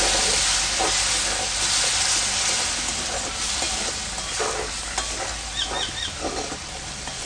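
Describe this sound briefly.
Spice paste sizzling loudly in a hot metal kadai just after a splash of water is added, the hiss slowly dying down as the masala is fried down. A metal spatula stirs and scrapes the pan.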